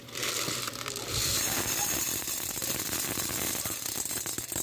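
Dried popcorn kernels poured into hot oil in a nonstick pan: a steady sizzle thick with small clicks and rattles as the kernels hit the pan and settle, growing louder about one and a half seconds in.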